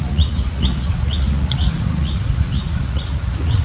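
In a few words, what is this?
chirping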